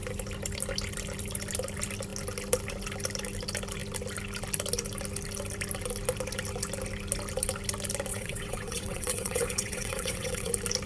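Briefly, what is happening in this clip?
Aquarium air stones bubbling and tank water splashing: a steady faint fizzing patter. A low steady hum runs underneath.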